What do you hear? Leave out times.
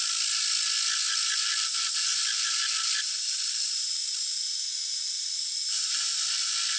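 Metal lathe taking a longitudinal turning cut along a cast aluminium billet: the steady, high-pitched noise of the tool cutting the aluminium as the lathe runs. It grows louder and eases off a few times.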